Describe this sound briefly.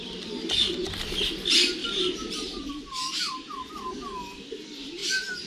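Racing pigeons cooing continuously at the loft, with frequent wing flaps and clatters as they land and move about on the roof.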